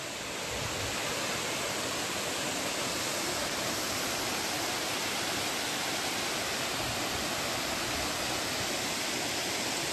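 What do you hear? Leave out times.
Small waterfall splashing down rock ledges: a steady, even rush of water.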